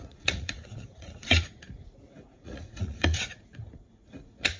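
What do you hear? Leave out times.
Knife slicing dried Chinese sausage on a plate: a run of irregular sharp knocks as the blade strikes the plate, with short scraping sounds between cuts.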